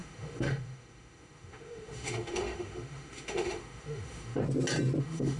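Heavy metal tools being set down on a workbench: a bench vise, a steel round bar and a block, knocking and clinking against the bench. One sharp knock comes just under half a second in, then a scatter of knocks and clinks that gets busier near the end.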